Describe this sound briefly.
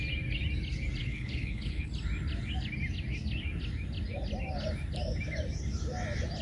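Several songbirds chirping and singing.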